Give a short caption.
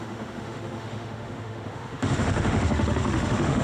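Military helicopters flying over.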